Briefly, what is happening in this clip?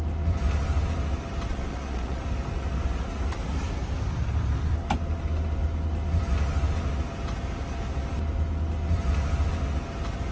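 Snowcat's engine and tracks running steadily, heard from inside its cabin: a constant low rumble.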